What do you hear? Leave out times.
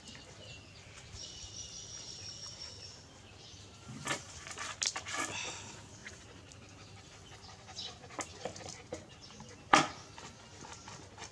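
Dogs licking and nosing at an empty plastic plate on a concrete floor: faint scattered clicks and scrapes.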